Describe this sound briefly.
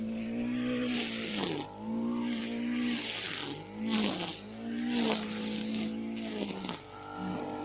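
Brand-new Honda four-stroke line trimmer (whipper) running and being revved over and over.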